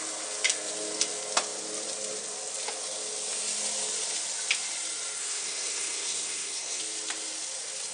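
Short-rib tablitas and fajita meat sizzling on grill grates over an open post oak and charcoal fire, a steady hiss, with a few sharp metal clicks of tongs as pieces are pulled off the grate.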